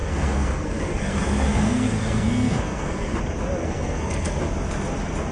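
Steady din of a garment factory's sewing floor: industrial sewing machines and their motors running, with a few light clicks about four to five seconds in.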